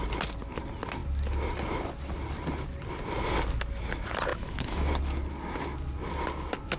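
Rustling and handling noise of a person shifting about among dry pine needles and brush, with scattered sharp clicks and a low rumble.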